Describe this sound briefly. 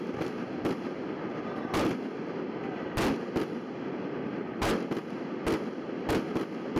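Aerial fireworks display.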